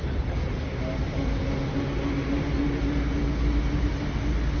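City street ambience: a steady low rumble of traffic, with a thin steady hum joining from about one and a half seconds in.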